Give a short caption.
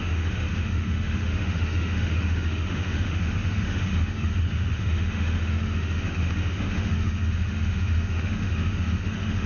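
Helicopter in flight heard from on board: a loud, steady drone of rotor and engine with a strong low hum and a higher whine above it, unchanging throughout.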